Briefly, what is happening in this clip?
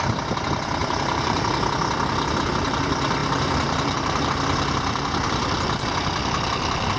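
Volvo diesel engine of a 2012 Volvo VNL semi-tractor idling steadily.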